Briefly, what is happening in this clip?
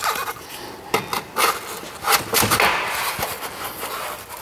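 Light metal clinks and scraping as a titanium exhaust tip and muffler are worked into place by hand.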